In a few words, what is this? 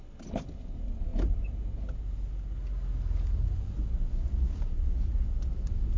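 car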